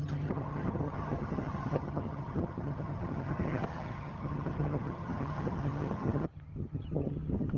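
Wind buffeting the microphone over road and engine noise from a convertible driving with its top down. It cuts off suddenly about six and a half seconds in, leaving a much quieter outdoor background.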